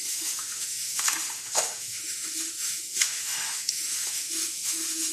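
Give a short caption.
Chicken pieces being hand-mixed in a thick, wet yogurt-and-spice marinade by a hand in a thin plastic glove, in a plastic basin: continuous irregular squelching and rustling with soft slaps of meat against the marinade.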